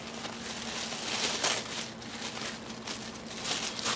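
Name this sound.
tissue paper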